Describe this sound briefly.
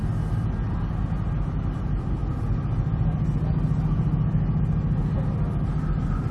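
Diesel engines of CN light locomotives, GE C44-9W units, running with a steady low drone as they move slowly on the track.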